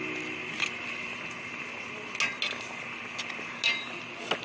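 Stainless steel ladle knocking against the side of a stainless steel soup pot while stirring: about five sharp clinks, the loudest a little before four seconds in, over the steady hiss of the boiling soup.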